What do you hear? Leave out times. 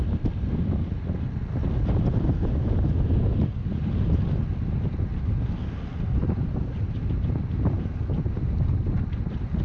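Wind buffeting the microphone of a camera carried by a cyclist riding a road bike: a loud, steady low rumble, with a few light ticks.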